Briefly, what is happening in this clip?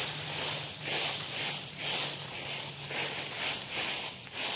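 Dry fallen leaves crackling and rustling as they are gathered and carried onto a leaf pile. A dense run of crunches, pausing briefly a few times.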